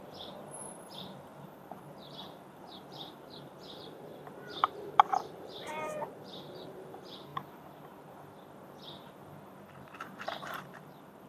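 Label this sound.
cat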